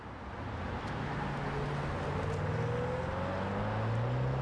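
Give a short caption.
ABT-tuned Audi RS7-R's twin-turbo V8 accelerating hard.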